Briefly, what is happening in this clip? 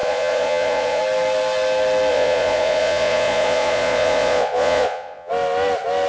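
Steam whistles of Shay geared steam locomotives, several tones sounding together.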